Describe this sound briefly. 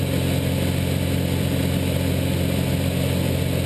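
Cessna light aircraft's piston engine and propeller droning steadily, heard inside the cabin in flight.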